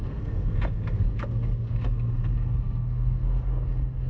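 Car engine and road noise heard from inside the cabin while driving slowly: a steady low hum, with a few light clicks.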